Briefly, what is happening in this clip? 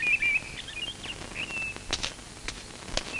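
Birds chirping in three short runs of high, quick calls over faint outdoor ambience, with a few soft clicks between them.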